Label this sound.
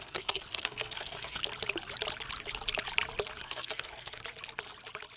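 crackle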